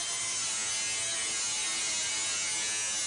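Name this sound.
angle grinder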